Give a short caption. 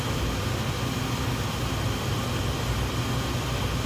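Steady low hum of running commercial-kitchen machinery, unchanging throughout.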